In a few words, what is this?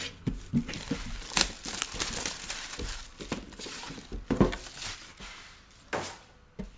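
plastic wrap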